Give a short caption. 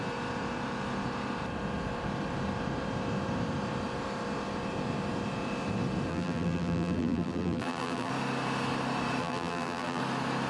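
AC-130 gunship's four turboprop engines running, heard inside the cockpit as a loud, deep drone.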